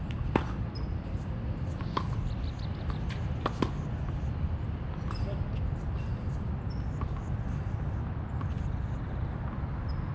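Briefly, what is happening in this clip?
Tennis balls struck by racquets and bouncing on a hard court.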